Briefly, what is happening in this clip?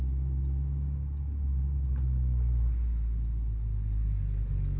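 Honda Civic Si's 2.4-litre four-cylinder engine through a 3-inch aftermarket exhaust and catless downpipe, heard from inside the cabin while driving in town. The engine note drops off.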